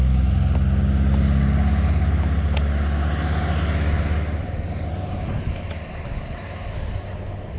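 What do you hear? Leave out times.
Wind and road noise rumbling on a handlebar-mounted camera's microphone as a road bike rides up a wet mountain road.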